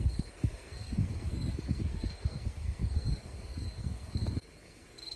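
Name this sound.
cricket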